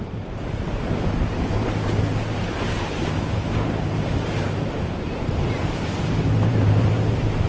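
Motor yacht passing at speed: a low engine drone that swells as it goes by, over the rushing wash of its wake and spray, with wind buffeting the microphone.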